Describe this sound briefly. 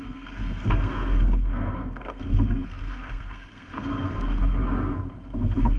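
Single sculling shell under way.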